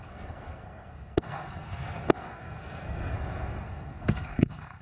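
Fireworks going off: four sharp bangs, the last two close together near the end.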